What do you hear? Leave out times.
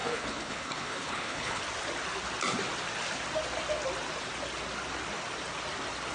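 Fast-flowing creek rushing over rocks, a steady hiss of moving water.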